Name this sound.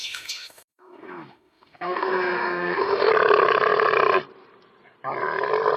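camel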